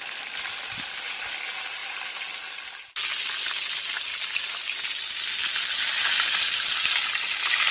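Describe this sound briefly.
Whole chicken frying in hot oil in a wok, a steady sizzle.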